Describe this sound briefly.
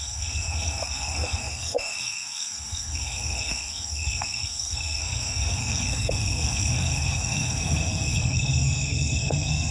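Night insects, crickets among them, trilling steadily in several high layers, one of them pulsing rapidly, over a low rumble.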